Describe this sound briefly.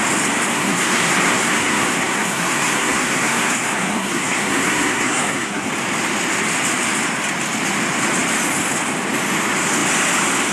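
Freight train of tank cars rolling past close by, very fast and loud: a steady noise of steel wheels on the rails and rushing air.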